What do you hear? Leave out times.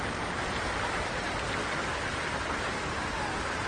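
Fountain jets splashing into a water basin.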